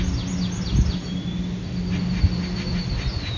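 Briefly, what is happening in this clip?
Outdoor ambience.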